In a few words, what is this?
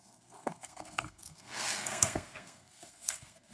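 cardboard box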